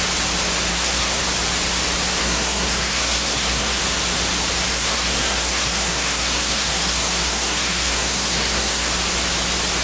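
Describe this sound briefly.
Steady hiss with a low hum underneath, and no other sound.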